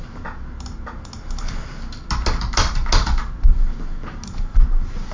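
Typing on a computer keyboard: an irregular scatter of key clicks, busiest a little past halfway, with a couple of heavier taps.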